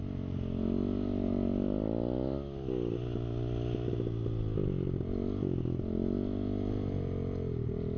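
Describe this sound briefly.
Kawasaki KLX D-Tracker supermoto's single-cylinder four-stroke engine.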